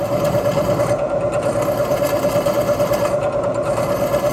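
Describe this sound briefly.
Milling machine spindle running with a steady whine as a drill bit cuts into a steel exhaust adapter plate, drilling out old studs.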